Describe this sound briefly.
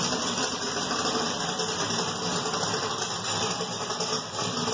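NASCAR Winston Cup-style Pontiac Grand Prix race car's V8 running on a cold start.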